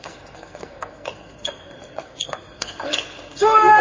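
A table tennis rally: the celluloid-type plastic ball clicks back and forth off rubber-faced rackets and the table about twice a second, some hits with a short high ping. Near the end a player lets out a loud shout, the loudest sound, as the point ends.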